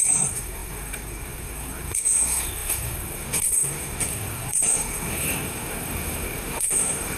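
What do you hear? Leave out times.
Hammer tapping a steel chisel against a stone grinding slab.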